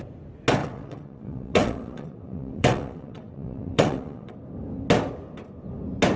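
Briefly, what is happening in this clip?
Hammer blows on a steel WAR-LOK IR-20 intermodal barrier box locking a shipping container's doors.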